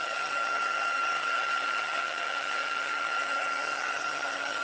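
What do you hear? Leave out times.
Handheld hot-air dryer running steadily, a blowing rush with a constant whine, as it dries freshly applied chalk paste on a stencilled wood board. The sound swells and eases a little as the dryer is moved over the design.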